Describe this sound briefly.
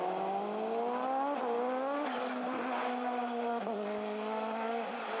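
Hillclimb race cars' engines at full throttle, one car after another. The pitch climbs through the revs and drops sharply at each gear change.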